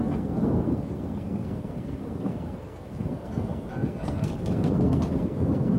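Hushed outdoor golf gallery with a low wind rumble on the microphone while a short putt is lined up. A few faint clicks come near the end.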